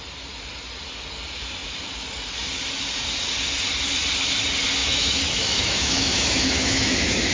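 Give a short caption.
Freight train approaching and rolling past.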